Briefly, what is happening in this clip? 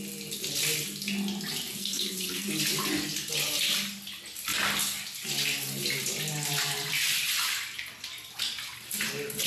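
Water running from a hose onto a tiled shower floor and splashing over a piglet as it is washed, with sharp splashes throughout.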